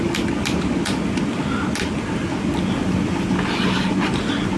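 Four light clicks in the first two seconds as the Nikon D5100's rear command dial is turned notch by notch, over a steady low hum. A soft rustle of handling follows later on.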